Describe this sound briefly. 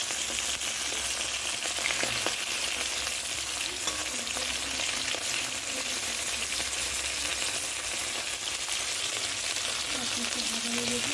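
Whole bata fish sizzling steadily as they fry in hot oil in a wok, with a few taps of a metal spatula as they are moved.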